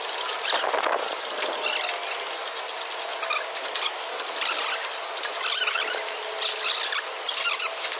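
Engine being hoisted out of a car's engine bay on a chain by a shop engine hoist: many small clicks and rattles with thin wavering squeaky tones and a louder scrape about half a second in.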